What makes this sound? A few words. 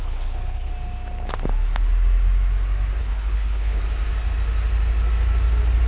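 bus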